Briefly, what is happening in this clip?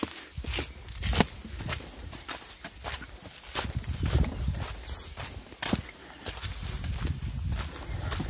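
Footsteps crunching on a sandy, gravelly trail at a walking pace, a string of short irregular scuffs and crunches.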